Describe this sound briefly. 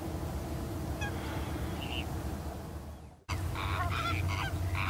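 A flock of flamingos calling, a dense chorus of goose-like honks and chatter over a steady low hum.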